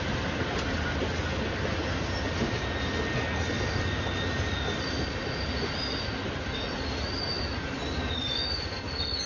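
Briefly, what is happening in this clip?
Amtrak passenger train's stainless-steel cars rolling past.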